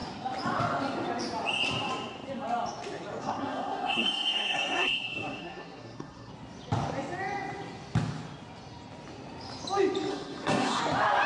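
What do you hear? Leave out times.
A volleyball being struck again and again in play: sharp slaps of hands on the ball as it is served, set and spiked, and thuds on the court floor.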